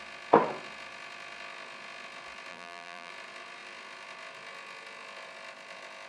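Capsule coffee machine brewing a large cup, its pump running with a steady buzzing hum as coffee pours into the mug. A single sharp click sounds about half a second in.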